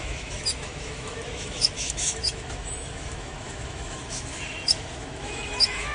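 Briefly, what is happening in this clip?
Budgerigars pecking at water spinach leaves and seed on a feeding tray.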